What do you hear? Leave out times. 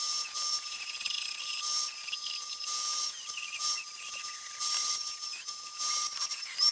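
Dremel rotary tool with a chainsaw-sharpening grinding stone running at high speed with a high whine that wavers in pitch as it is pressed into the metal neck of a Zippo handwarmer, grinding it wider in repeated bursts of gritty hiss.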